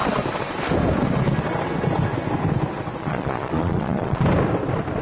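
Thunderstorm: rain falling with rolling thunder, a crack right at the start, another about half a second in and a loud clap near the end, then the whole sound fades out.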